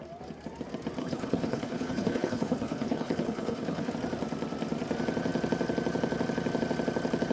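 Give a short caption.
Brother Luminaire embroidery machine stitching out a design. A few faint clicks come first.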